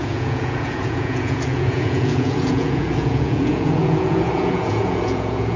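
Low rumble of road traffic, growing louder partway through and easing off near the end, as a vehicle passes on the nearby highway.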